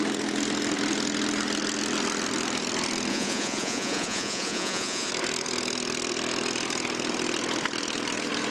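P-51 Mustang's Packard Merlin V12 engine idling steadily on the ground, its propeller turning.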